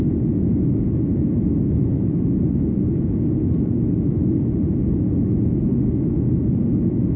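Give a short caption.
Cabin noise of a Boeing 737-800 in the climb, heard from a window seat over the wing: the steady, low-pitched noise of its two CFM56-7B26 turbofan engines and the airflow, unchanging throughout.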